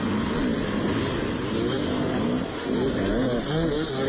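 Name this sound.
dirt bike engine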